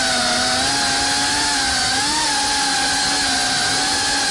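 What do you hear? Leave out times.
Motors and ducted propellers of a GEPRC Cinelog 35 cinewhoop FPV drone, a loud steady whine heard from the onboard camera.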